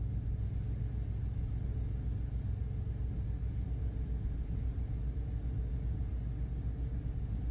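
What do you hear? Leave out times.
Steady low rumble of a moving vehicle heard from inside.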